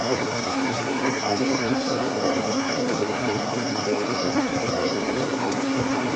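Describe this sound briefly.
Metal lathe running steadily, its chuck turning a metal part while the cutting tool takes a cut, a constant machine hum under the cutting noise. A few short sharp clicks sound over it, about four in all.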